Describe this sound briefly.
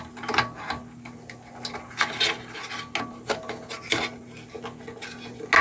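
Hand-turned drive wheel and belt of a Craftsman 10-inch three-wheel bandsaw.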